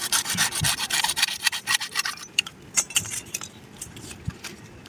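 Knife blade scraping a short plastic pipe piece by hand, in quick repeated strokes for about two and a half seconds, then a few scattered scrapes.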